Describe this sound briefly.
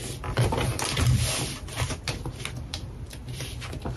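Double-sided tape being unrolled and pressed along waterproof canvas beside a zipper: faint, scattered tearing and rustling with small clicks.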